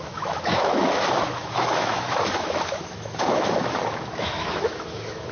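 Shallow water splashing and sloshing as hands churn and scoop through it, in several separate bursts.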